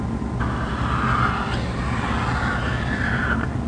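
Felt-tip marker drawing a long line on thick paper: a faint, steady scratchy hiss for about three seconds, starting about half a second in and stopping shortly before the end.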